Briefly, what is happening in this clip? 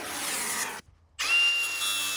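Power tools working on a scrap truck, heard in a run of short clips that cut off abruptly. One clip holds a steady high whine.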